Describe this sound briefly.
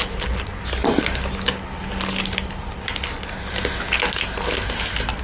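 Scattered light clicks, taps and rustles of makeup products and plastic packaging being handled, with a faint steady hum underneath.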